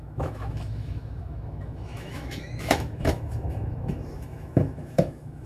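Cardboard Blu-ray digibook being handled and put back into its collector's box: soft rustling with a few sharp, light clicks.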